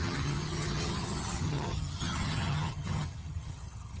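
Mitsubishi Delica L400 Space Gear van's engine revving hard under load as it climbs a steep muddy slope. The engine runs in two long bursts with a brief dip between them, then gives a short blip and drops away near the end.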